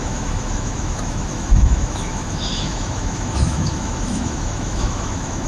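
Crickets chirping steadily in a high, continuous trill, with a brief low thump about one and a half seconds in.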